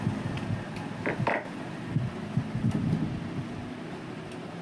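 Handling noises from an inverter's circuit board being moved about over its metal case: a couple of sharp clicks about one and a half seconds in, then a few light low knocks.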